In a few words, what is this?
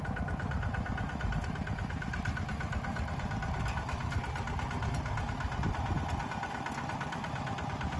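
walking tractor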